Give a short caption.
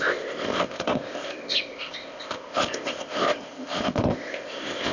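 A homemade knife, its blade made from an old saw blade, shaving curls off a wooden stick.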